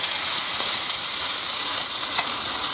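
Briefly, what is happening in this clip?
Mashed potato and cabbage sizzling steadily in a frying pan of hot rendered pork-belly fat as it is scraped in, with a couple of faint taps of the spatula.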